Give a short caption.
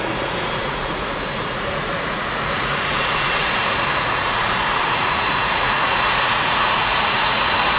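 A Boeing 737-800 jet landing and rolling down the runway.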